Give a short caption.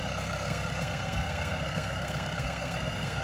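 John Deere tractor engine running steadily as it pulls a water-wheel transplanter at low field speed.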